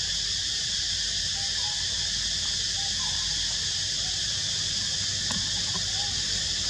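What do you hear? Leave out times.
Steady high-pitched drone of insects, unbroken throughout, over a low rumble.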